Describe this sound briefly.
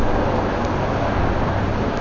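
Street traffic: passing vehicles.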